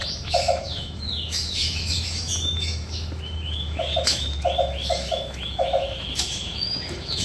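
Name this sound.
birds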